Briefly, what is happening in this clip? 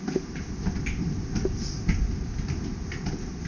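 Footsteps of several people climbing stone steps: irregular taps and scuffs of shoes on stone over a steady low rumble.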